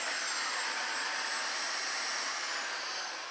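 Handheld electric router running and cutting along the edge of a white oak timber: a steady whine with a rushing noise that fades away near the end as the tool comes off the wood.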